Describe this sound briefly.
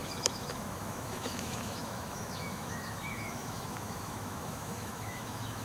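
Outdoor ambience.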